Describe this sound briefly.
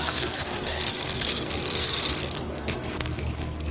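Mixed dry seeds poured into a glass jar.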